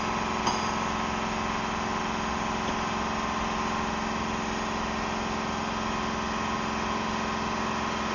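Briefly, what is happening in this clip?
Impact wrench hammering in long runs while tightening the tow-bar mounting bolts under a van.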